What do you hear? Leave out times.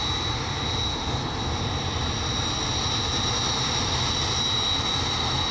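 Mitsubishi T-2 jet trainers' twin turbofan engines idling while parked, a steady high turbine whine made of several tones over a low rumble.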